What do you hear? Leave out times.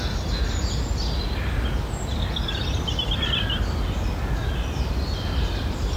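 Several woodland songbirds singing and calling, with short repeated phrases overlapping throughout, over a steady low rumble.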